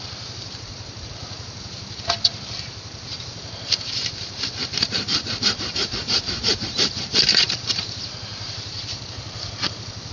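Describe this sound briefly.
Old, blunted handsaw rasping in quick strokes through oak roots and soil, with the scrape and crunch of earth.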